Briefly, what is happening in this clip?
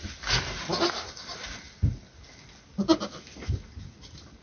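Nigerian Dwarf goats bleating: a few short bleats.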